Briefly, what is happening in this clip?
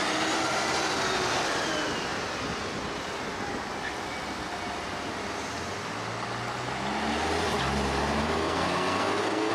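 Lamborghini Huracán EVO Spyder's V10 engine running as the car drives past at low speed.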